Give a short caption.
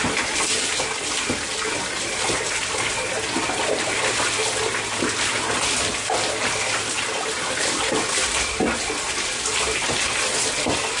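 Bucket bath: water scooped from a plastic bucket with a dipper and poured over the body, splashing irregularly onto a concrete floor over a steady rush of running water.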